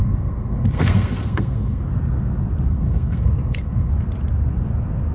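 A cast with a spinning rod and reel: a sharp swish about a second in as the lure flies and line pays off the spool, a single click near the middle as the bail snaps shut, then light ticks of the reel being cranked. Steady wind rumble on the microphone underneath.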